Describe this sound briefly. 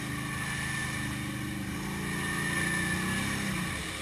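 Quad bike (ATV) engine running.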